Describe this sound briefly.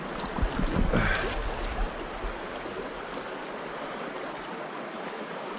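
Shallow river water running steadily over a riffle.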